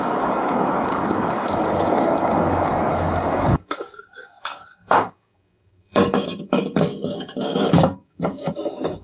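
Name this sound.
metal clinks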